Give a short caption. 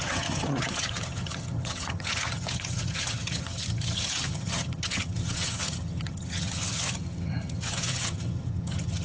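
Clear plastic wrapping crinkling and tearing as it is pulled off a new sway bar, in irregular rustling bursts.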